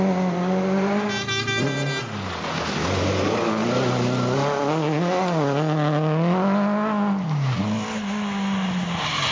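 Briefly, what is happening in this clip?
Classic Lada saloon rally car driven hard on gravel: its engine revs rise and fall again and again through gear changes and corners, with tyres skidding and scrabbling on the loose surface.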